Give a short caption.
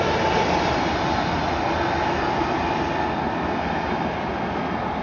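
NMBS/SNCB class 77 diesel locomotive running light, its Caterpillar V12 diesel engine running as it passes and draws away. The sound slowly fades.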